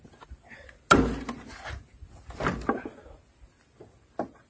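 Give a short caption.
Irregular knocks, taps and clicks of hand work on a wooden well frame and its log windlass.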